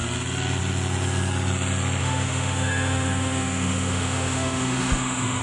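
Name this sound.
paramotor engine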